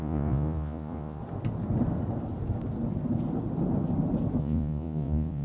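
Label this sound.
thunderstorm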